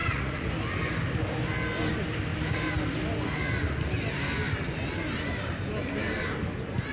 Weichselplatz, playground, sunday afternoon ambience